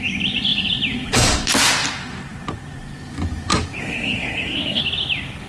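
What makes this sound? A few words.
air rifle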